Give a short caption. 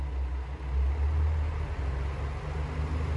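JR Kyushu KiHa 47 and KiHa 147 diesel railcars pulling away from a platform, their diesel engines running under power and growing louder as the cars move past.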